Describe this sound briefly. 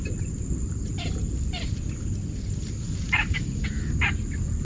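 Outdoor field ambience: a steady high-pitched insect drone over a constant low rumble, with a scattering of short chirps from small animals.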